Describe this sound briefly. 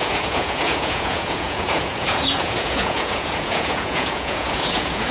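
Steady rain falling on wet paving, with scattered drips and splashes.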